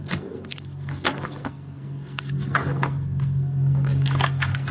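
Pages of a Bible being turned and handled on a lectern, a run of short papery rustles and clicks, over a steady low hum.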